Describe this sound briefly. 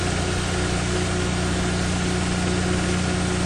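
Steady hiss with a low, even hum and no other sound: the background noise of a transfer of footage that has no recorded audio.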